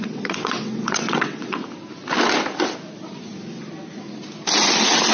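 Stiff plastic blister packaging of toy trucks clicking and crackling as it is handled, a scatter of sharp ticks. About four and a half seconds in, a loud plastic rustle starts as a tarpaulin bag is rummaged through.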